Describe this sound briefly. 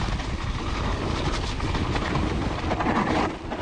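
Mountain bike ridden fast down a gravel trail: tyres crunching and the bike rattling over the bumps.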